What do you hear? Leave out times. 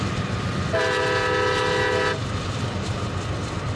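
Freight train locomotive's multi-note air horn sounding two long blasts, a short one and a long one, the grade-crossing warning. Under it is the steady rumble of the train rolling along the track.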